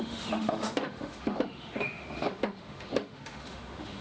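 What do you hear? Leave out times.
Irregular small clicks and knocks of hand tools and metal parts being handled on the van's floor during repair work.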